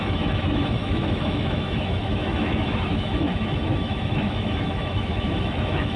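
Train running along the track, heard from on board: a steady, unbroken rumble of wheels on rails and carriage noise.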